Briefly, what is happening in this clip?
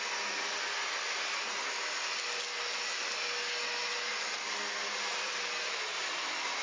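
Upright bagless vacuum cleaner running steadily with a steady whine, switched on as a test after its clogged hose was cleared.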